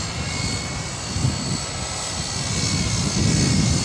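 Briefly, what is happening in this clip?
Align T-Rex 250 electric mini RC helicopter in flight: a high-pitched whine of its brushless motor and spinning rotors, bending slightly in pitch as it moves about.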